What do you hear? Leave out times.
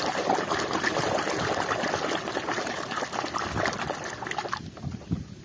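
Hands swishing and scrubbing a toy in a basin of muddy, soapy water.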